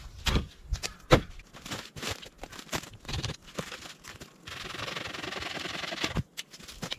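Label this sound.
woodworking tool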